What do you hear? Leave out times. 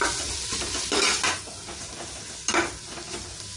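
Chopped vegetables sizzling in hot oil in an aluminium pressure cooker while a spatula stirs them. The spatula scrapes and knocks against the pot at irregular moments over a steady frying hiss.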